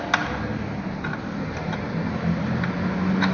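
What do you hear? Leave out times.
Scattered light clicks and taps of metal parts as the sewing machine's metal rotary hook is fitted back into its bobbin race by hand.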